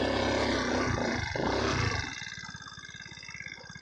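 150cc GY6 scooter's four-stroke single-cylinder engine revving under throttle, then dropping back to a low, even idle about two seconds in.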